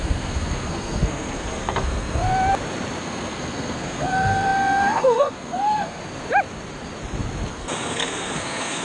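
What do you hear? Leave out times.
River rapids rushing and splashing close around a whitewater kayak, with water and wind buffeting the microphone.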